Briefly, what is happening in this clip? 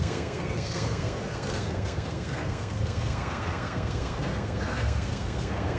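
Double-stack container well cars of a slow-moving CSX freight train rolling past close by: a steady low rumble of steel wheels on the rails.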